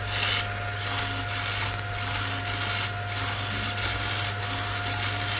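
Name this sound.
servo motor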